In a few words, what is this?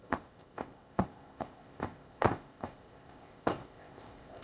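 footsteps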